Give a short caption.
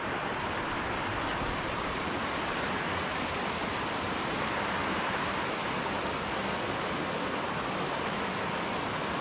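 Rushing water of a mountain headwater stream, a steady, even rush with no break.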